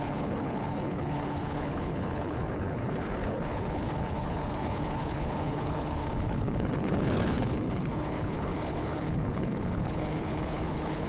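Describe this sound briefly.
50 cc two-stroke engine of a small motorbike or scooter pulling away from a stop.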